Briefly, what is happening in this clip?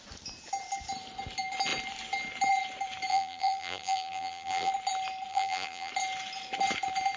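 Bells worn by a grazing herd of goats and sheep clanking and ringing irregularly as the animals move and feed.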